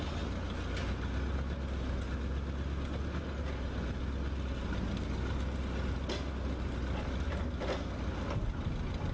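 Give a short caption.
1959 Chevy Viking tow truck's engine running steadily and powering the wrecker winch as the cable drags a shipping container.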